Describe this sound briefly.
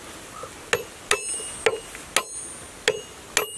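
A hammer striking a cast 18K gold railroad spike to drive it into a wooden tie without a pre-drilled hole.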